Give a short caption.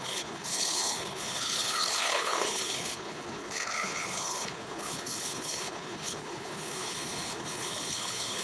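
Wood lathe turning a wooden table leg, with a hand chisel scraping into the spinning wood in repeated passes that start and stop, over the steady running of the lathe's motor.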